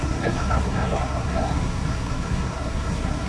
Taipei, Taiwan - Discharge
Discharge, Sony PCM D50